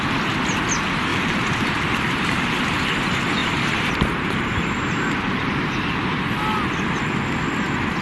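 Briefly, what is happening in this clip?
Muddy floodwater rushing steadily, a constant even rushing noise.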